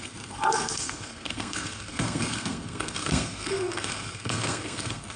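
Scissors snipping at plastic packaging, with the plastic crinkling: a few separate snips and rustles spread out, and a short bit of voice about half a second in.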